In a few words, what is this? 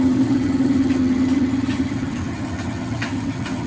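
car engine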